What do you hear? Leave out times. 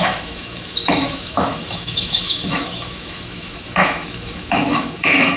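Wooden spatula stirring and scraping diced onion, garlic and bell pepper frying in a stone-coated nonstick pan, with a light sizzle.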